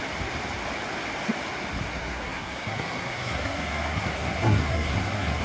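Small creek running over rocks, a steady babbling rush of water. A low rumble builds in the last couple of seconds.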